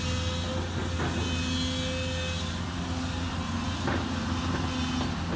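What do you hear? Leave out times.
Sunward SWE210E long-reach excavator's diesel engine running steadily under load as the hydraulic boom digs and swings buckets of mud, with a few short knocks along the way.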